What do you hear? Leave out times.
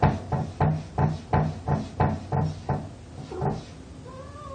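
Tabby cat meowing at a closed wooden door, a couple of rising-and-falling meows.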